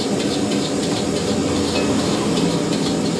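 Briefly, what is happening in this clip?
Steady noise of the wok stove running.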